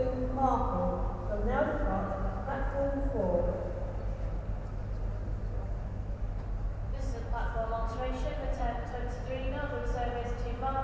A cold Saturday morning, drinking coffee, waiting for train.